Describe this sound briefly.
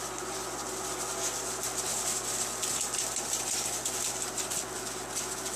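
Puppies scrabbling and tussling in wood-shaving bedding.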